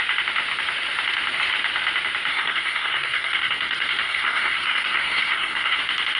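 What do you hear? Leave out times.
Schacht Sidekick spinning wheel running steadily while plying wool.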